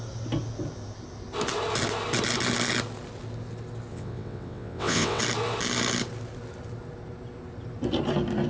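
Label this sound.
welder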